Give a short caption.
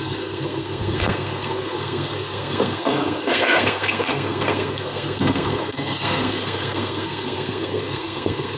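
Namak pare strips frying in hot oil in a steel kadai, the oil sizzling steadily. A slotted metal skimmer clinks and scrapes against the kadai and a steel plate several times as fried pieces are lifted out.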